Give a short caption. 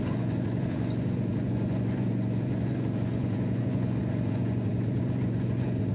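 Dirt-track race car's engine, heard from inside the cockpit, running loud and steady at a nearly constant pitch.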